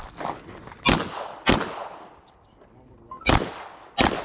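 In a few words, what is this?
gunshot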